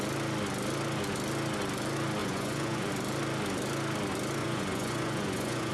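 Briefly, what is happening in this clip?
Honda four-stroke lawn mower engine catching right away and running, its speed shifting a few times.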